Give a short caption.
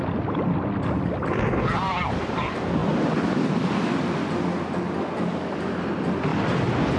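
Loud, continuous rush of splashing, churning seawater as a great white shark thrashes at the surface while attacking sea lions.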